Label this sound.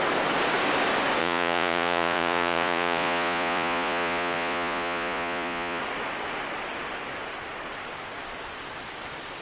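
waterfall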